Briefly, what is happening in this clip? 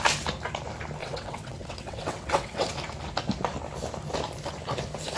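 Five-week-old American Molossus puppies eating dry kibble.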